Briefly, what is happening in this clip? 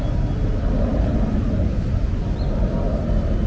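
Steady low rumble of distant road traffic.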